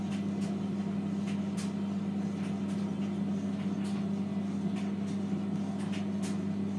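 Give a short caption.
Hotpoint front-loading washing machine in its wash cycle, its drum turning a towel through soapy water: a steady motor hum with scattered light clicks.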